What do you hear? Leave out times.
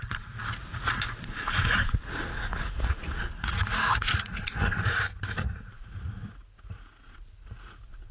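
Wind buffeting an action camera's microphone, with a snowboard's base and edges scraping and chattering over hard-packed snow during a run.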